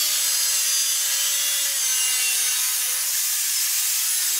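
Angle grinder with a cut-off wheel cutting through a steel billet held in a vise: a steady grinding hiss over the motor's whine, which wavers slightly in pitch as the cut loads it.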